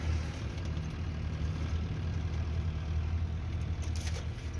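Diesel engine of a converted bus motorhome running with a steady low drone, with a brief clatter about four seconds in.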